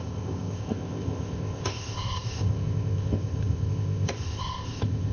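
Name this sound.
patient monitor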